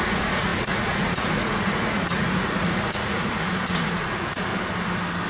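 Pastry brush clinking lightly against a ceramic bowl as it is dipped in olive oil and dabbed over pizza dough: about a dozen short, irregular clicks. A steady low hum runs underneath.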